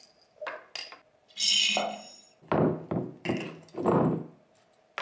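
A soap dispenser being handled on a countertop: a string of clinks, knocks and a scrape as its plastic pump is unscrewed, pulled out and set down, with a faint steady hum behind.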